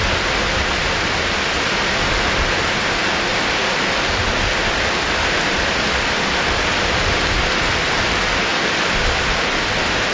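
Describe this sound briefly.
Heavy rain pouring steadily onto pavement, a loud, even hiss.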